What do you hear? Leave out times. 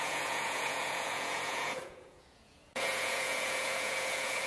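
Pressure washer spraying snow foam through its lance: a steady hiss of spray over a constant pump-motor hum.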